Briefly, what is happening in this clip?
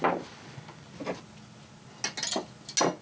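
Hand-held glass cutter scoring a sheet of stained glass.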